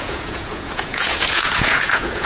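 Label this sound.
paper pages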